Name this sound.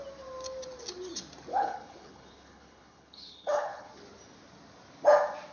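dog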